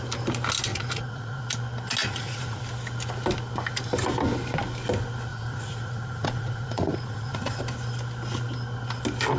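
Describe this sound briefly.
Irregular metallic clicks and clinks of hand tools and small parts during hand work on a truck's steering column.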